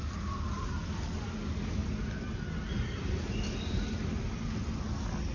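Low, uneven rumble of a road vehicle on the move.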